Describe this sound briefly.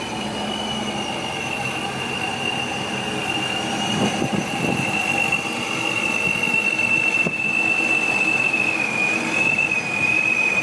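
Ford Raptor V8 with a ProCharger centrifugal supercharger running, the supercharger giving a loud, high, steady whine over the engine.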